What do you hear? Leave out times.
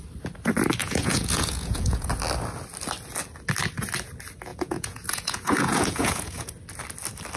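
Clear plastic shrink-wrap being picked at and torn off a Mac mini box by hand, crinkling and tearing irregularly with scattered sharp crackles.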